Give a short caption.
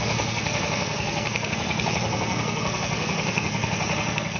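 Engine-driven homemade circular sawmill running steadily.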